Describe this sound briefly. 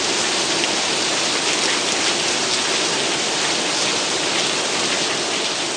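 Rain falling steadily on a wet street.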